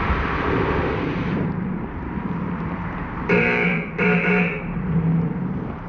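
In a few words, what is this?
car wash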